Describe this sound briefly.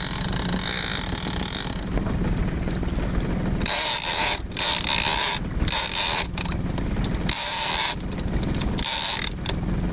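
Shimano Tiagra 30W lever-drag big-game reel being wound in many short, uneven spurts, its gears whirring with each few turns of the handle as line is won back under the heavy strain of a hooked bluefin tuna. A steady low rumble runs underneath.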